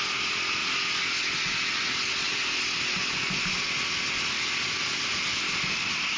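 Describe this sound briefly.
Rental go-kart engine running continuously, its pitch slowly falling and rising as it speeds up and slows, under a steady rush of noise.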